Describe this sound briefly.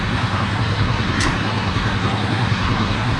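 Ambulance engine idling steadily, a continuous low hum, with voices in the background.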